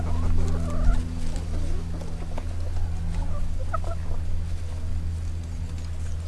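Hens clucking softly with short calls, over footsteps pattering and rustling on wood-chip mulch. A steady low hum runs underneath.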